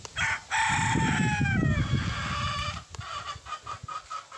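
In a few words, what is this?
chicken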